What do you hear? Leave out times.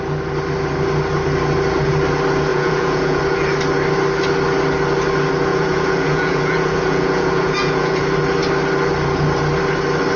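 Steady machinery drone with several held tones, from equipment running in a mechanical plant room. A few faint clicks of hand tools sound over it.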